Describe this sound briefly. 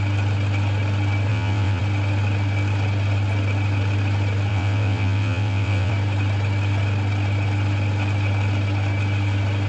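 Metal lathe running steadily, a constant motor hum with a faint high whine, while a roller chamber-burnishing tool is run into a 9mm Luger chamber in the spinning steel.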